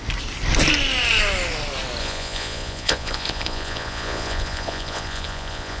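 A released bass splashes back into the pond. Then a baitcasting reel's spool whirs during a cast, its whine falling in pitch as the spool slows. A single sharp click comes about three seconds in, followed by faint reeling.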